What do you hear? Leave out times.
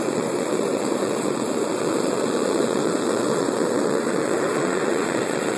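Big storm-surge waves breaking and washing up a sandy beach: a steady rush of surf that does not let up.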